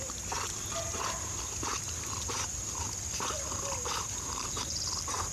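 Yellow Labrador retriever swimming hard on a retrieve, making short, repeated huffing breaths about once or twice a second, with a few brief faint whines.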